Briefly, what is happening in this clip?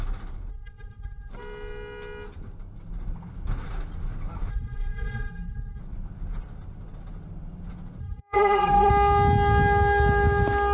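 Low, steady road rumble heard from inside a moving car.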